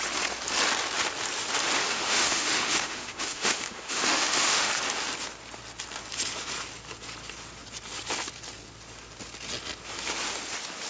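Rustling and crinkling of a fabric stuff sack and backpack being handled and packed, busiest in the first half and thinning to a few soft rustles and small clicks later on.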